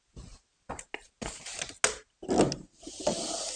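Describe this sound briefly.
Metal baking trays handled on a stone countertop.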